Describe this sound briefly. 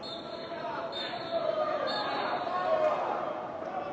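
Many voices of players and coaches shouting and calling out over one another during football drills, echoing in a large indoor practice hall, with scattered thuds and knocks.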